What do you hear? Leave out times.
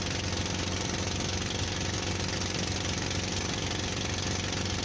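Outrigger boat's engine running loud and steady under way, a constant low drone that holds the same speed throughout.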